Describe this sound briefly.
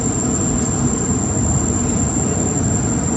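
Steady high-pitched insect trill, with a low continuous rumble beneath it.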